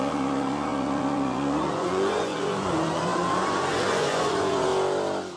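Dodge Challenger doing a burnout: its engine is held at high revs over the hiss of spinning rear tyres. The revs drop and climb again twice, and the sound cuts off abruptly near the end.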